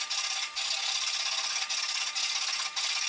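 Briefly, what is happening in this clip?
Hand rasp scraping back and forth across a wooden block, shaping it, in several stretches that start and stop abruptly at edits.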